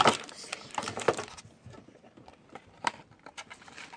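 Clear plastic card insert being worked out of a Pokémon tin: a dense run of crackling and rustling plastic for about the first second and a half, then a few separate sharp clicks.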